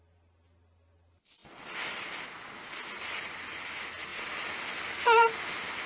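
Silence for about a second and a half, then a steady hiss of a firework fountain spraying sparks. A short, loud pitched sound cuts in near the end.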